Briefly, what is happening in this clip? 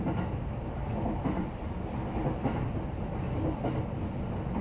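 Electric commuter train running along the track, heard from inside the carriage: a steady low rumble of wheels on rail, with scattered clicks as the wheels pass over rail joints.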